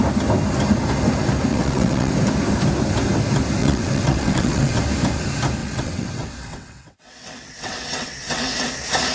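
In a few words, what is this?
steam locomotive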